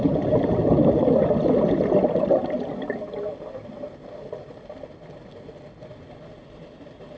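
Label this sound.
scuba bubbles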